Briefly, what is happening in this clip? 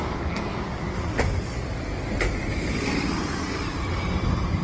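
City transit buses and street traffic: bus engines running at a curbside stop.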